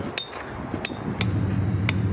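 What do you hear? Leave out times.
A metal tent stake being hammered into hard ground.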